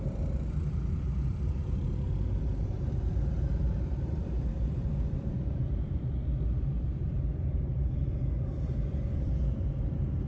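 Steady low rumble of a car's engine and road noise, heard from inside the cabin of the moving car.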